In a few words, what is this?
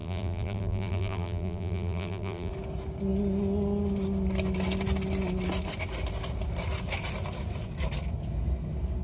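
foil wrapper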